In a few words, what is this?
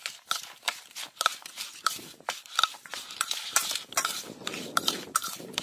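spoon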